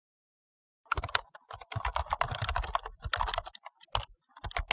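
Rapid computer-keyboard typing, keys clattering in quick succession. It starts about half a second in and comes in two runs with a short pause and a lone keystroke between them.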